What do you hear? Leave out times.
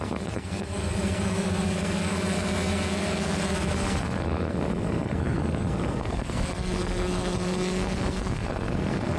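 DJI Phantom quadcopter's propellers whirring steadily, the hum changing pitch in steps as the motors speed up and slow down to manoeuvre.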